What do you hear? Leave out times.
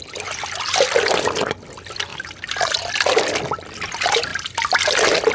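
Running water trickling and splashing, rising and falling in uneven swells.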